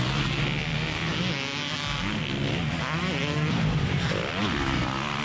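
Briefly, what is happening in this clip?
Motocross bikes racing, more than one engine heard at once, each revving up and dropping back again and again as the riders shift and take the jumps.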